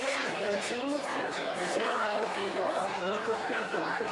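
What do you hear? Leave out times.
Many people talking at once in a crowded room: a steady, loud babble of overlapping conversations with no single voice standing out.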